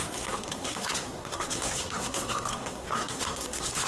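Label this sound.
crushed ice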